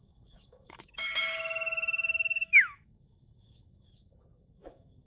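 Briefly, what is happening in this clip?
Common iora (cipoh/sirtu) singing its long drawn-out whistle.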